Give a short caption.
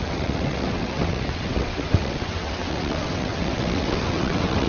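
Steady rush of whitewater from the Yellowstone River's rapids and falls, with wind gusting on the microphone in uneven low rumbles.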